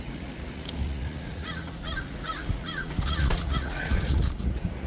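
A gull giving a quick series of harsh, arching calls, about two or three a second, starting a little under two seconds in.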